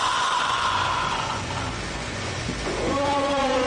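Drawn-out, eerie pitched tones that slowly glide downward, over a steady low hum. One fades out about one and a half seconds in, and a new one rises in near three seconds and then sinks slowly.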